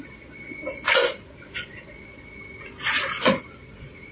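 Kitchen handling clatter as crab pieces and pots are moved: one sharp clink about a second in, a few light clicks, and a short scraping rustle around three seconds in, over a faint steady high-pitched tone.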